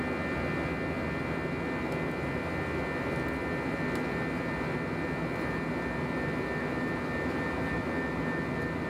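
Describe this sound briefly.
Airbus A321-200's jet engines heard inside the cabin during the climb: a steady rush of engine and air noise with a constant high whine.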